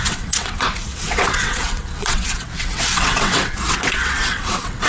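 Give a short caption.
Thin plastic bottle crinkling and clicking, with rustling potting soil, as onion sets are pushed into holes in the bottle's side; irregular sharp clicks and crackles throughout.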